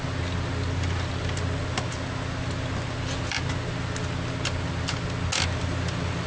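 Sharp plastic clicks and knocks from a Dell Inspiron 1420 laptop's base being handled, lifted and turned over. There are about half a dozen separate clacks, the loudest about three and a half and five and a half seconds in, over a steady low hum.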